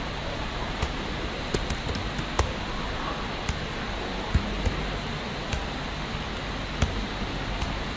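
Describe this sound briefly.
Computer keyboard typing in scattered, uneven keystrokes, over a steady faint hiss.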